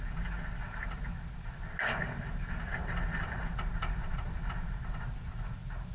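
A football being kicked: one sharp, loud thud about one and a half seconds in, then a few fainter knocks, over a steady low rumble.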